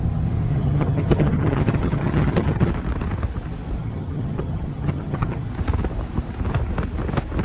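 Boat under way: a steady engine hum with wind buffeting the microphone and irregular knocks and splashes from about half a second in.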